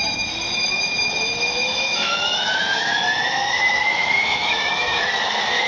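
Siemens S70 light rail train accelerating away from a station, its traction inverters whining in several tones that climb steadily in pitch over the rolling noise. The tones jump to a new set a little over two seconds in, then climb again.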